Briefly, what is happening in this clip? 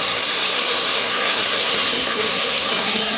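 Water running steadily, as from a tap into the sink and down the drain, with a few light knocks.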